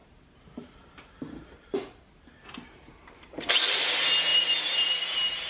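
A few light knocks and clicks, then about four seconds in an angle grinder starts grinding the rust off a steel lid down to bare metal: a loud, steady grinding noise with a high whine on top.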